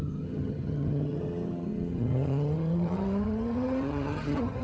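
2013 Kawasaki ZX-6R 636's inline-four engine, breathing through a full M4 exhaust, accelerating hard: the engine note climbs steadily in pitch for about four seconds, then dips briefly near the end before holding.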